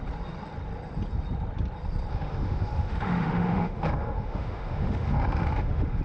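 Wind buffeting the microphone on a small boat at sea: a steady rough rumble, with two brief louder sounds about three and five seconds in.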